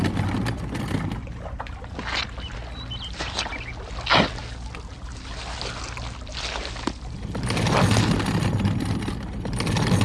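A steady low rumble, with a few light knocks and clicks from a small metal toy wheelbarrow being tipped to dump wet cement. The sharpest click comes about four seconds in.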